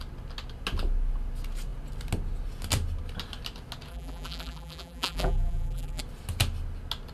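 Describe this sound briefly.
Typing on a computer keyboard.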